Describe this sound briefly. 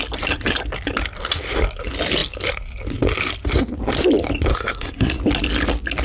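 Close-miked chewing of a mouthful of grilled beef intestine.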